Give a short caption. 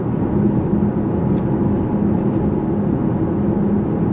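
Steady road and tyre noise of a Volkswagen ID.7 electric car driving at an even speed, with no engine sound.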